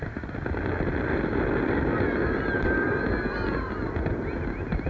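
A large fireworks display going off: a steady rumble of distant bursts with dense crackling, and one sharp bang about three seconds in. Long, high whistling tones drift slowly downward over it.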